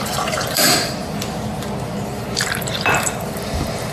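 Kitchenware clinking while milk and water are poured into pancake batter: a sharp clink about a second in, then a second clink about three seconds in that rings briefly, like a ceramic cup knocking against the mixing bowl and being set down on the granite counter.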